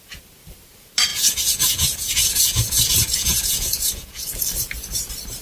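Deba knife blade stroked over a wet Iwatani Japanese natural whetstone, used on water alone without slurry: faint rubbing scrapes that begin just over half a second in, after a silent start.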